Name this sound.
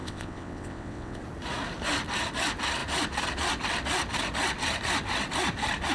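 hand saw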